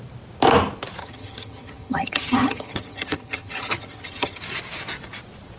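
Stiff paper-plate craft being handled at a table: one sharp knock about half a second in, then a run of light taps, clicks and paper rustling.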